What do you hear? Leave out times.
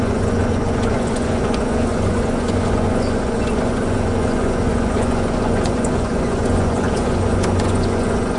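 Boat engine running steadily.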